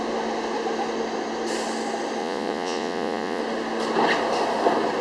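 R68 subway train coming to a stop at a station platform, with a steady hum of the cars' equipment. There are short hisses about one and a half and two and a half seconds in, then a few sharper door sounds around three and a half seconds in as the doors open.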